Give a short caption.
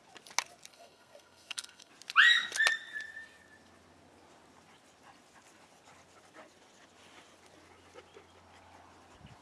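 Dogs playing together.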